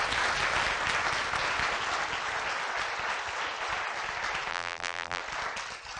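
Audience applauding: a dense, steady clatter of many hands clapping that eases a little toward the end.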